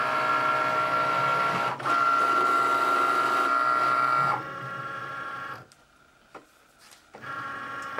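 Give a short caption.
Cricut cutting machine motors whirring as the machine cuts stencil film on its mat.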